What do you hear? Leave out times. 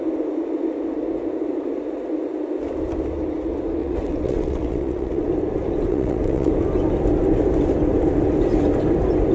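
Airliner cabin noise on final approach: a steady rush of jet engines and airflow.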